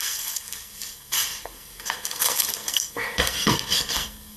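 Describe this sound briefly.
Hands working at a cardboard parcel's brown packing tape, picking and tearing it open: irregular crinkling, scratching and tearing crackles, with a few sharper snaps.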